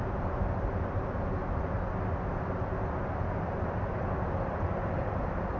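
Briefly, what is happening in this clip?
Steady low rumble of a distant engine.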